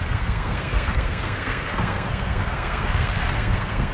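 Wind buffeting the microphone with a steady low rumble, over the broad rush of water along the hull of an Impulse 26 sailboat under sail.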